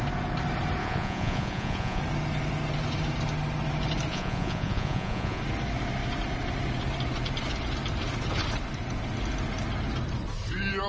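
Engine and road noise of a military vehicle heard from inside its cabin while driving: a loud, steady drone with a constant low hum. A voice starts about a second before the end.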